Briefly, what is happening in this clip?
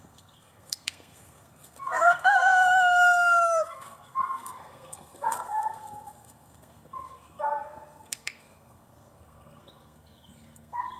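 Roosters crowing.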